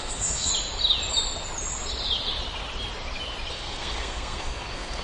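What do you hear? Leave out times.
Small birds chirping on and off in clusters of short high calls over a steady background hiss of outdoor noise.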